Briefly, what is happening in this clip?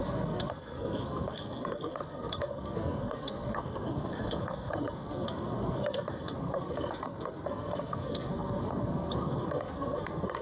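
Citi Bike being ridden, rattling and clicking over a steady rush of tyre and wind noise.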